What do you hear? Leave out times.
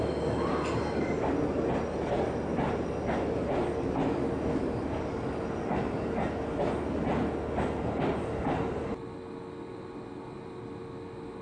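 Seibu 3000 series electric train pulling into a station, its wheels clicking over rail joints over a running rumble, with a falling whine as it slows.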